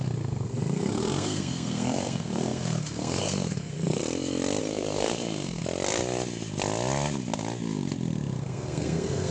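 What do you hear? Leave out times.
Small motorcycle engine revved up and down over and over.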